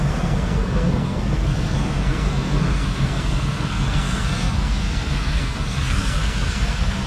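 1948 Field Marshall Series 2 single-cylinder two-stroke diesel tractor engine idling with a steady low, rapid thudding.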